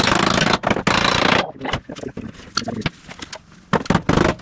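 Hammering a dent out of the steel front body panel of a 1979 Ford F250. A dense rattling noise for about a second and a half, then a quieter stretch of light knocks, then a quick run of separate sharp blows near the end.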